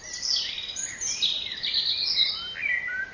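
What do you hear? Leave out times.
Songbirds singing.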